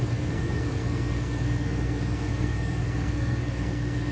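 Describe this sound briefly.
Interior noise of a LiAZ-5292.65 city bus under way: a steady rumble of engine and tyres, with a thin steady whine above it.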